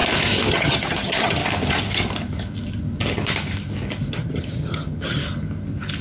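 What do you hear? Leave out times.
A person eating instant noodle soup: slurping broth and noodles and chewing, in repeated short noisy bursts.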